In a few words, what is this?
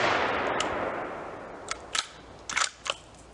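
rifle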